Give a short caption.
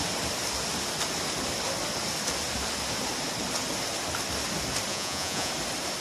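Steady wash of splashing water as a swimmer sprints freestyle, arms and kick churning the surface, with other swimmers splashing in nearby lanes.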